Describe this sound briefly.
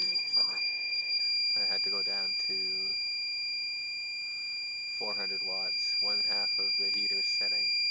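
Iliminator 1750 W inverter's low-voltage alarm sounding as one steady, unbroken high-pitched tone. It is the warning that the 12-volt battery bank has run down under load to about 10.6 volts, close to the inverter's low-voltage cutout.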